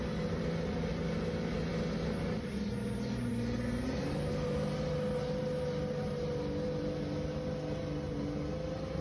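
Diesel engine of a tanker truck running under load as the truck labours in deep mud on a dirt road. The engine note shifts and steps up slightly about three and a half seconds in.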